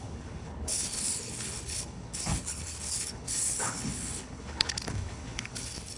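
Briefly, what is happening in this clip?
Aerosol spray-paint can: a quick rattle as it is shaken.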